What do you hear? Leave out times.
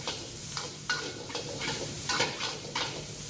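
A long-handled steel spatula scraping and clanking against a steel wok in quick strokes as fried rice sizzles. A steady low hum runs underneath.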